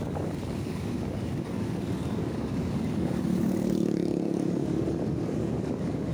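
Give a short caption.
Wind buffeting the microphone of a moving motorcycle, over a low engine and road rumble.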